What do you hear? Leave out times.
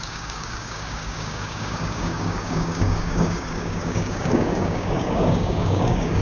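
Heavy rain falling steadily on a roof.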